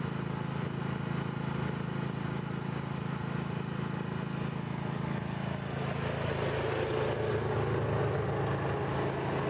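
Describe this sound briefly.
Small Honda petrol engine of a Muck Truck mini dumper idling steadily.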